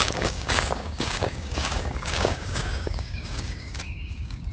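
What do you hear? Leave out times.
Footsteps walking through dry fallen leaves.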